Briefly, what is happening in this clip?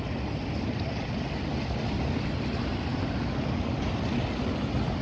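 Steady city street noise: traffic hissing on wet roads, with wind rumbling on the microphone.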